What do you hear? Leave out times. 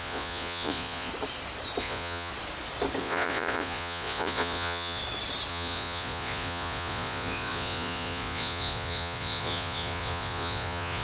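Small birds chirping and singing on and off over a steady outdoor background hiss.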